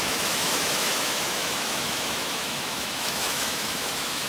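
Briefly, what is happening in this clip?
Small waves breaking and washing up on a sandy beach.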